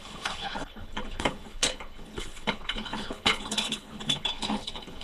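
Irregular metallic clicks, knocks and rattles of hands fitting a gas hose onto the inlet of a new gas stove and handling its metal body.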